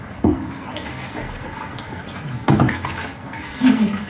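Bathwater splashing in a bathtub as water is scooped with a small plastic cup and poured over a baby: two sudden splashes, about half a second in and just before three seconds in, over a low steady water sound.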